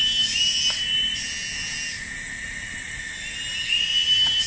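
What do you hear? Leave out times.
Forest insect chorus.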